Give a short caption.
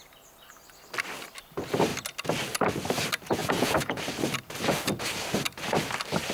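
Long-handled brush spreading roofing tar over a trailer roof.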